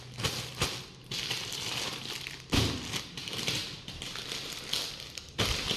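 Plastic-wrapped packs of D-cut carry bags crinkling and rustling as they are handled. There are sharp crackles throughout, the loudest about three seconds in and another near the end.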